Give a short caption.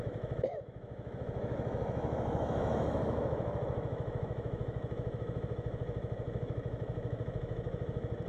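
KTM RC 125's single-cylinder engine, heard from the rider's seat.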